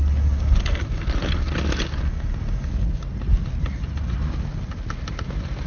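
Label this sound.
RC crawler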